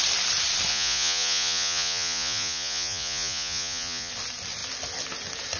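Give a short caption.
Ground chilli spice paste sizzling in hot oil in an aluminium wok, stirred with a metal spatula that scrapes and ticks against the pan.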